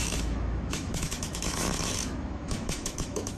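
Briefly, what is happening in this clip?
MIG welding arc crackling on a steel frame patch, in short stop-start bursts as the welder lays stitch welds along the seam.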